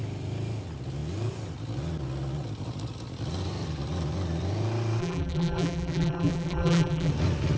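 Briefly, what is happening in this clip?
Sport bike engine revving up and down over and over.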